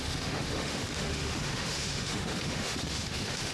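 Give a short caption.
Wind rumbling on the microphone of a moving dog sled, with the sled's runners hissing and crackling over packed snow.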